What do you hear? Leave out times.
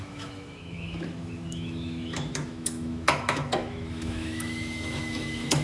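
Socket ratchet clicking in short runs as a lawn mower blade's bolt is turned onto the deck spindle, with sharp metal clinks of socket and blade.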